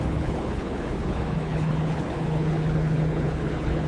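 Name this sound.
train engine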